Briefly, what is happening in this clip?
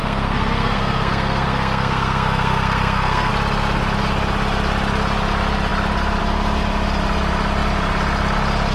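The 1950 Allis-Chalmers HD5 crawler's two-cylinder GM two-stroke diesel, running steadily.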